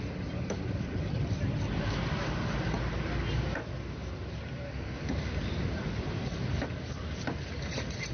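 Steady low rumble of street traffic, with irregular sharp clicks and taps as a large knife cuts along a whole tuna on a wooden board.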